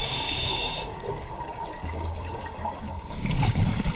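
Scuba diver breathing through a regulator underwater: a hissing inhalation for about the first second, then a rumbling rush of exhaled bubbles about three and a half seconds in.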